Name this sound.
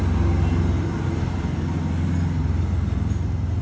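background rumble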